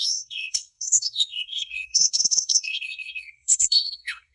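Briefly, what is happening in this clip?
Caged male blue flycatcher (tledekan) singing a long run of rapid, high whistled phrases, many falling in pitch, with short pauses between bursts.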